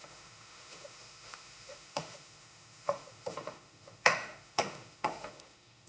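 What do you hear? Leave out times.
Oyster mushrooms, carrot and garlic chives sizzling faintly in a wok on the remaining heat.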